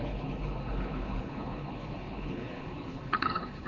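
Steady low rumble of background noise, with a brief faint sound about three and a half seconds in.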